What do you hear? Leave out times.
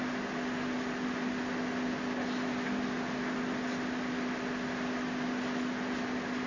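Steady low hum of two constant tones over a soft hiss of room noise.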